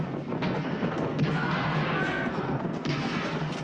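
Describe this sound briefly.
Gunfire in a night battle.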